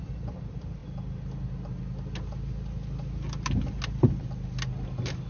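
Car engine and road noise heard from inside the cabin while driving slowly, a steady low hum. Scattered light clicks and rattles run through it, with one sharp knock about four seconds in.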